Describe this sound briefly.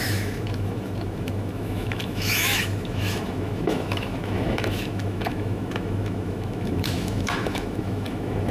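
Hard plastic ClicBot robot modules being handled and snapped together.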